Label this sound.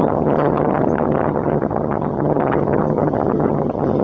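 bird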